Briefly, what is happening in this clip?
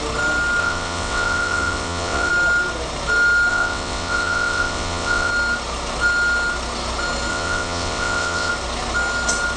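Diesel engine running with a steady low hum.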